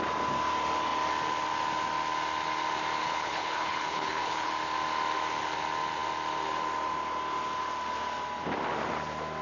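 Tohatsu outboard motor running at steady cruising speed with a high, even whine, over the rush of water along an inflatable boat's hull and wind.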